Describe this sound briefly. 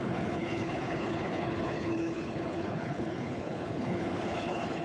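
Double-stack intermodal container cars of a freight train rolling past: a loud, steady noise of steel wheels running on the rails, with a steady tone running through it.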